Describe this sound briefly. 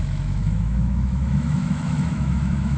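A Mustang MTL325 compact track loader's diesel engine works under load as the machine pushes dirt, its note rising and falling. A fainter higher whine slides up and down over it.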